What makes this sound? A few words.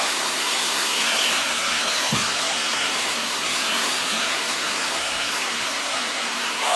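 frying pan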